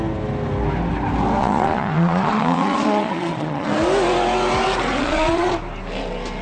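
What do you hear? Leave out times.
Drift cars sliding around a track: engines revving hard, their pitch climbing and dropping again and again, over tyre squeal and skidding.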